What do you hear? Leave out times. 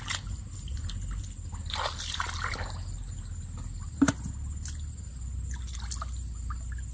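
Hands and feet moving through shallow muddy water: scattered small splashes and sloshes.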